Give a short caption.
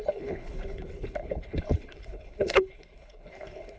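Muffled underwater sound picked up by a camera below the surface: water movement and bubbling with a steady low drone. Scattered sharp knocks come through.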